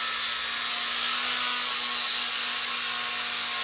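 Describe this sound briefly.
Cordless DeWalt angle grinder cutting through steel reinforcing mesh: a steady high grinding hiss over a constant motor whine.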